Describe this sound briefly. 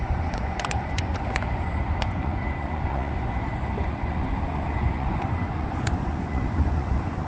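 Canada geese honking a few times over a steady low rumble.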